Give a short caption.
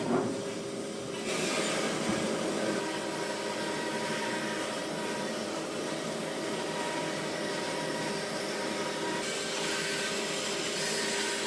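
Bandsaw running and cutting a curve through a wide wooden panel.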